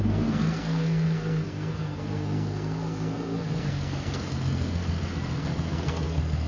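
Engines of vintage racing sports cars running and revving as they drive past one after another.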